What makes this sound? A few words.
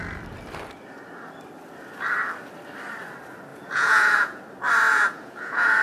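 crow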